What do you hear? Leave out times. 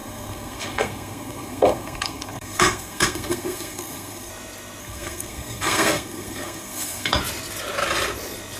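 Kitchen handling sounds: scattered sharp clicks and taps of utensils and dishes, with a few short scraping rubs.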